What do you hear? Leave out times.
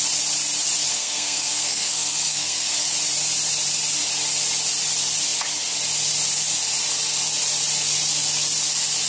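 Steady mechanical hum and hiss of shop machinery.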